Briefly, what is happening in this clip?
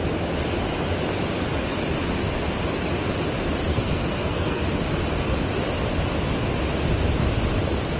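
Steady rush of a mountain stream's flowing water.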